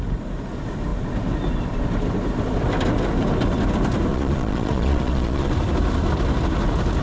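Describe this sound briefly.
Tunnel car wash heard from inside the car: a steady rush of water spray with cloth wash equipment swishing and slapping against the body, over a low rumble.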